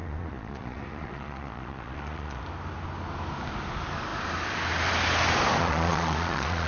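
Street traffic: a car passes by, its tyre and engine noise swelling and fading about four and a half to six and a half seconds in, over a steady low rumble.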